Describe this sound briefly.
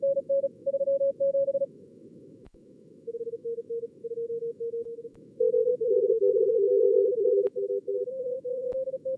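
Fast Morse code (CW) at about 38 words per minute, simulated by a contest logger's practice mode: keyed tones at several pitches, sometimes two at once, with short gaps between exchanges, over a steady bed of receiver noise hiss.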